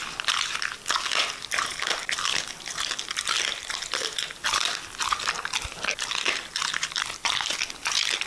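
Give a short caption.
Siberian husky chewing raw chicken, bones crunching between its teeth in quick, irregular bites.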